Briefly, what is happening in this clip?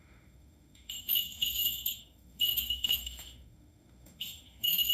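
Small bell on a cat's collar jingling in several short bursts as the cat pounces and scrambles after a laser dot.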